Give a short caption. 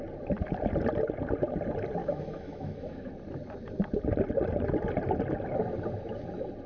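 Scuba regulator exhaust bubbles heard underwater.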